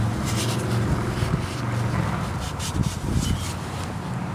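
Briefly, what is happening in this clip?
A rag rubbing and rustling against the oil filter mounting surface of a Kohler Courage engine as it is wiped clean, in short scrapes.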